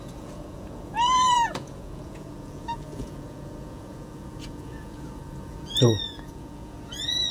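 Young kittens mewing: about four thin, high-pitched mews, the longest and loudest about a second in.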